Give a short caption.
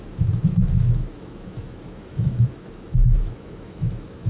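Typing on a computer keyboard in quick bursts of keystrokes with short pauses between them.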